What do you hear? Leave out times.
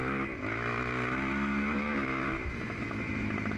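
Honda TRX450R sport quad's single-cylinder four-stroke engine being ridden hard, revving up and falling back over and over as the rider accelerates and shifts gears.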